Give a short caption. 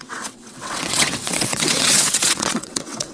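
Rustling and crinkling with scattered light clicks and taps.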